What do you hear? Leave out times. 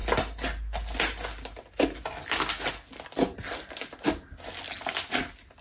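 Slime being mixed and squished by hand, giving a dense run of irregular sticky pops and crackles with brief pauses.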